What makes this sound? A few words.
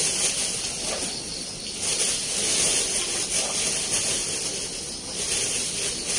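boiling pot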